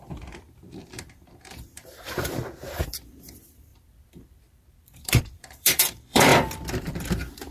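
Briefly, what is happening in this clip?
Toner cartridge's hard plastic housing and its retaining pins clicking and knocking as the pins are worked out with a tool and the cartridge halves are pulled apart.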